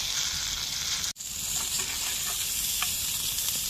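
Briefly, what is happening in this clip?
Zucchini strips and yellow bell pepper slices sizzling in a cast-iron grill pan over a wood fire: a steady crackling frying hiss.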